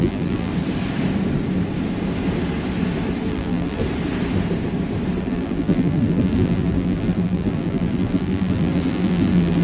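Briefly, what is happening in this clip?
A vehicle driving through rain.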